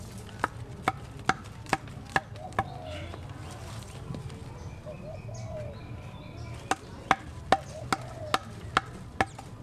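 Bamboo stakes being driven into the ground by blows from a thick bamboo section used as a mallet: sharp knocks about two a second, six in a row, then a pause of about four seconds, then eight more.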